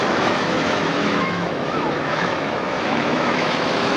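A pack of dirt-track stock cars racing, several engines running at once in a steady, loud drone with overlapping engine notes.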